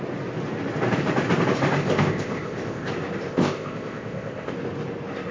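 Amtrak Pacific Surfliner passenger car in motion, heard from inside: steady rail running noise with wheel clatter, louder for a couple of seconds about a second in, and a single knock a little past halfway.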